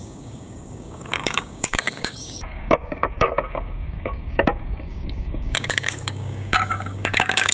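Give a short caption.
Wooden marble run.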